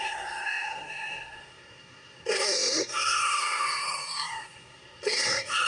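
A woman sobbing and wailing: three long, high crying wails that each fall in pitch at the end, with a sharp gasping breath before the second and third.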